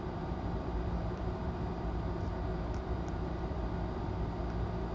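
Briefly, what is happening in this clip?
Steady low hum with hiss at a constant level, room background noise picked up by a live-stream camera's microphone.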